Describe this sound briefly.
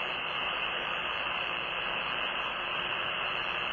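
Powerline radio-frequency interference heard through a Kenwood TS-480 transceiver's speaker in AM mode on the 80-meter band: a loud, steady rough noise that fills the receiver's audio and stays the same as the dial is tuned across the band.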